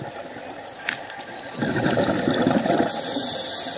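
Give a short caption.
Scuba diver breathing through a regulator underwater.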